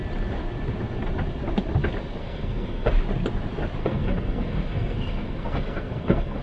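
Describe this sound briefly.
Steady rush of water and wind heard from inside a small sailboat's cabin, with scattered light clicks and knocks.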